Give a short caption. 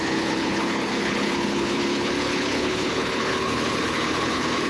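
Rental go-kart's small petrol engine running hard, its pitch rising and falling as the kart speeds up and slows through the corners.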